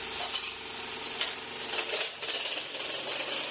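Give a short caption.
Sheet-metal tractor air-filter housings clanking as they are tossed one by one into a metal wheelbarrow and against each other.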